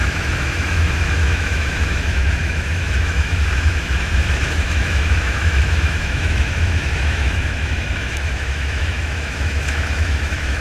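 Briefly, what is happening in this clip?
Yamaha Fazer 250's single-cylinder engine running under way, with wind and wet-road noise.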